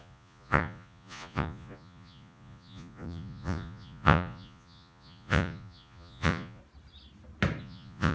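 A basketball hitting and bouncing on a hard surface: about a dozen sharp thuds, roughly half a second to a second apart, the first at the very start the loudest.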